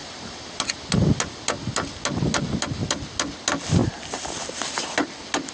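Wooden pole jabbed repeatedly into the earth around a wooden fence post to tamp the soil firm: a quick run of sharp knocks, about three a second, with some duller thumps, starting about half a second in.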